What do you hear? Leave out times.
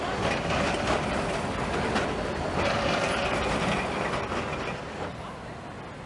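Electric city trams passing close by, steel wheels rumbling and clicking over the street rails.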